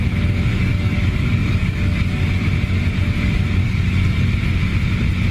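Cessna 150's four-cylinder Continental O-200 engine and propeller running steadily, heard inside the cabin: a constant low drone under a steady rush of air.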